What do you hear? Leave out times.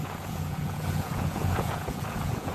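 Outboard motorboat running at speed: a steady engine drone under wind buffeting the microphone and rushing water.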